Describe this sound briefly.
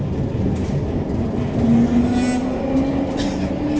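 CAF Urbos 3 tram picking up speed, heard from inside the car.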